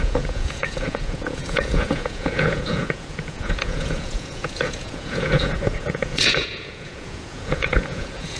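A single shotgun shot about two-thirds of the way in: one sharp crack with a short fading tail. Before it, scattered soft knocks and rustling from moving through dry grass.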